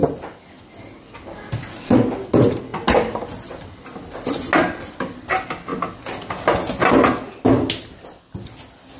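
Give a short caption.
Stainless steel tray and the metal body of an electric dough press knocking and clanking as the tray is handled out of its box and set onto the machine: a series of separate clanks and knocks with handling noise between them.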